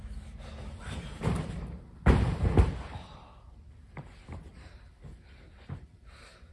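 Bare feet running and taking off on a carpeted gymnastics spring floor, then a body crashing onto the floor from a failed double cork attempt: two heavy thuds about half a second apart are the loudest sounds. A few light knocks and footsteps follow as he gets back up.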